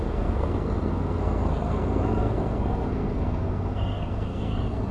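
Road traffic: a steady low rumble of vehicle engines running in heavy traffic.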